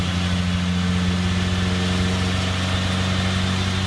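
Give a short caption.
Mitsubishi Lancer Evolution X's turbocharged 2.0-litre four-cylinder on E85 with a Precision 5858 turbo, run on a chassis dyno. It holds a steady speed for a long stretch.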